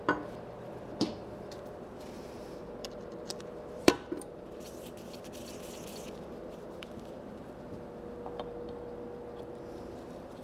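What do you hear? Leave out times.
Metal parts of an old DoAll drill press head clinking and clicking as they are fitted back together by hand: a few sharp metallic clicks scattered among quieter handling noise, over a steady faint hum.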